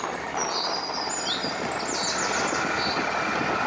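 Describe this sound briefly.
Steady rush of a vehicle moving along a road.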